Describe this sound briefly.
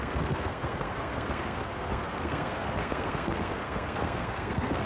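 Loud, steady rushing wind and road noise of a car travelling along a paved highway.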